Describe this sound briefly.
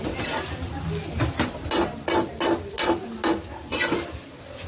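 A metal spatula scraping and clinking against an aluminium wok as pork is stirred, over a low sizzle of frying.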